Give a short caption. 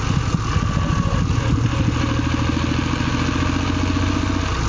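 Suzuki Celerio engine idling steadily with the gearbox's friction noise over it, a thin whine that slowly climbs in pitch several times. This is the gearbox rubbing noise being shown as the fault.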